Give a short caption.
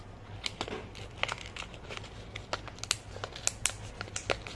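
A paper seed packet crinkling and rustling in the hands as tiny seeds are put back into it, with irregular small crackles and clicks.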